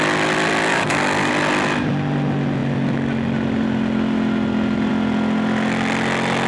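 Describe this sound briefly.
KTM 890 Duke R's parallel-twin engine through an Arrow Pro Race silencer, ridden hard.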